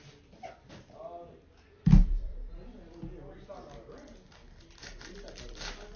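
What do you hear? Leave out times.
Plastic trading-card pack wrappers crinkling and tearing as packs are handled and opened, with sharp clicks.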